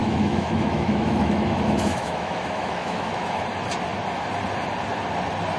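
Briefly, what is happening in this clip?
TLK passenger train running along the track, heard from inside the carriage: a steady rolling rumble and rail noise. It grows louder.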